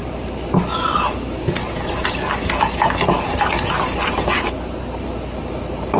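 Metal spoon clinking and scraping against a glass bowl while stirring thick rice-flour batter: a run of light clicks through the middle and one sharper clink near the end.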